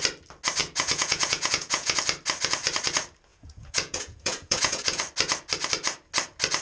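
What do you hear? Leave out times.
Airsoft electric guns firing rapid full-auto bursts.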